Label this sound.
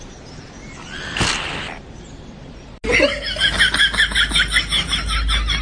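laughter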